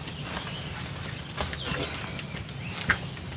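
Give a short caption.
Rice-paddy ambience: a steady high-pitched insect drone.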